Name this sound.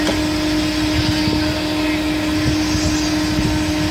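mechanical hum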